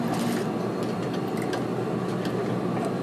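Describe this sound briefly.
Industrial sewing machine running steadily, stitching a tuck along the fabric toward the match point.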